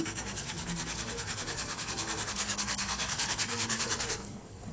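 Pen scribbling rapidly back and forth on a paper label, cross-hatching over a printed barcode: an even scratching of about nine strokes a second that grows louder and then stops suddenly near the end.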